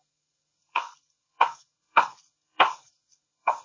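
Kitchen knife cutting zucchini into chunks on a cutting board: five short knocks, about one every half second or so.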